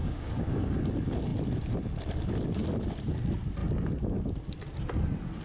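Wind buffeting the microphone of a camera on a moving bicycle: a loud, dense rumble, with a couple of sharp clicks about four and a half seconds in.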